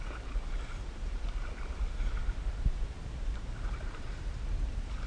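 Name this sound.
canoe paddle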